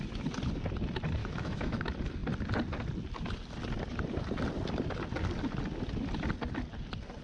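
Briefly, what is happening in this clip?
Full-suspension mountain bike riding fast down a rough, rocky downhill trail: tyres rolling over loose stones and gravel, with constant knocks and rattles from the bike as it hits rocks, and wind rushing over the microphone.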